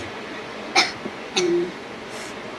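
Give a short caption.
A young child coughing.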